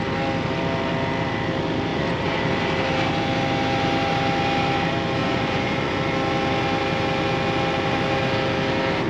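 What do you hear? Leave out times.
An engine running steadily.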